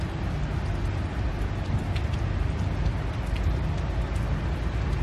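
Heavy rain falling steadily: a continuous hiss with a low rumble underneath.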